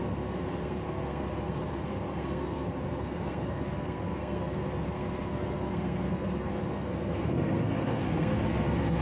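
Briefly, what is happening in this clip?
Caterpillar C13 ACERT diesel engine of a 2009 NABI 416.15 transit bus with a ZF Ecomat transmission, running steadily.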